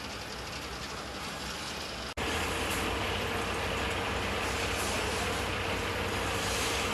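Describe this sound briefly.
Belt-driven circular sawmill running.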